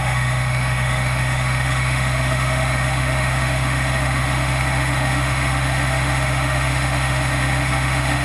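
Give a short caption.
Kawasaki Vulcan 900's V-twin engine running at a steady, unchanging pitch, with an even rush of wind noise over it.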